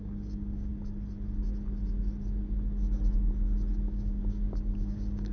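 Marker pen writing on a whiteboard: a run of short, irregular scratchy strokes, heard over a steady low hum.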